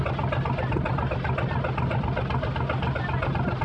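Truck engine running steadily close by, a loud low drone, while the truck is hauled slowly up a slope on cables.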